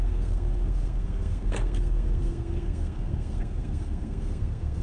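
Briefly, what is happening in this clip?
Lorry's diesel engine and road noise while driving.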